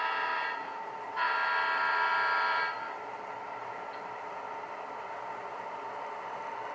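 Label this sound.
model train horn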